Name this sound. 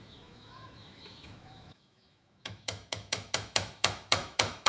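hammer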